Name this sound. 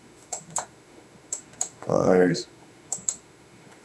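computer mouse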